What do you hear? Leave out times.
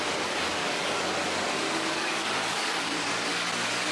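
Steady city road-traffic noise: a constant rush of car tyres with the hum of engines rising and falling as vehicles pass.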